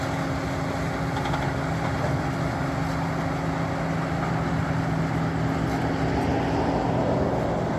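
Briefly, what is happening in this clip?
John Deere 2058 combine harvester running close by while cutting wheat, a steady engine drone with threshing noise.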